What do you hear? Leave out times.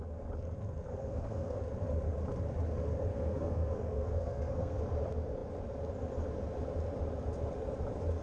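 Steady low rumble of wind buffeting a GoPro's microphone on a moving bicycle, with a steady hum of bicycle tyres rolling on pavement.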